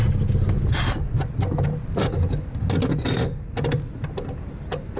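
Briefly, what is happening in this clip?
Scattered clicks and taps of metal davit bracket hardware being picked up, fitted and set down on a fibreglass deck by gloved hands, over a low steady hum.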